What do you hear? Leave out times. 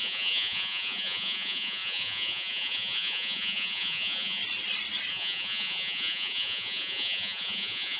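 A steady high hiss with an even, unchanging level.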